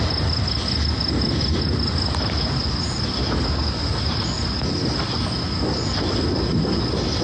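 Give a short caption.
A steady chorus of night insects.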